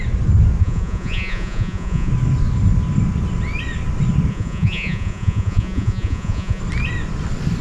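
A bird calling over and over, a short hooked call every second or two, over a steady low rumble.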